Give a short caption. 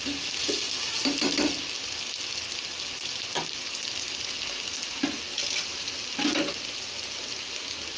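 Sliced onions sizzling in hot oil in a cooking pot as they start to brown, with a spoon scraping and knocking against the pot a few times as they are stirred.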